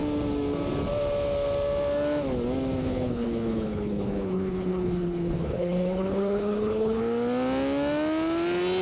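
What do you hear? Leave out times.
Suzuki GSX-R1000 superbike's inline-four engine heard from on board at racing speed.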